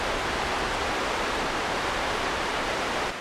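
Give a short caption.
River rapids rushing steadily.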